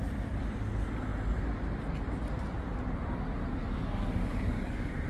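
Steady noise of road traffic passing.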